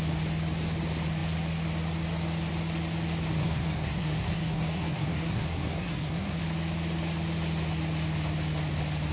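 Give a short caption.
HeyDay wakesurf tow boat's engine running at a steady towing speed, a continuous low drone over the wash of the boat's wake.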